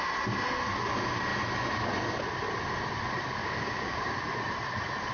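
Enjoywood CEL-E10 diode laser engraver running an engraving job: its laser-module cooling fan gives a steady hiss with a faint high whine, and there is one sharp click about two seconds in.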